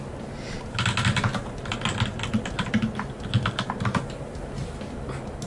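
Typing on a computer keyboard: a quick burst of keystrokes from about half a second in until about three and a half seconds in, then it stops.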